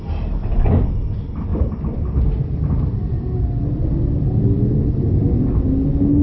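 Electric local train pulling away: the traction motors whine with a steadily rising pitch over the rumble of the wheels as it gathers speed, with a single clunk about half a second in.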